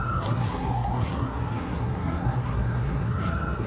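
A siren wailing, its pitch sliding slowly down and up in long sweeps, over a steady low rumble of background noise.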